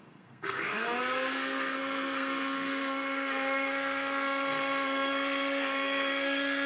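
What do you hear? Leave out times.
A few light clicks as the blender lid is fitted.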